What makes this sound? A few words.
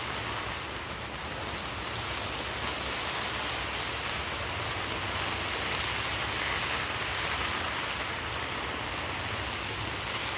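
engine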